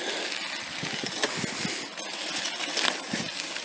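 Bicycle rolling over a dirt road: tyres crunching, with irregular small knocks and rattles over a steady hiss.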